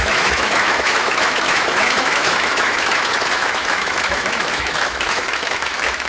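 Audience applauding steadily, the clapping thinning out and stopping near the end.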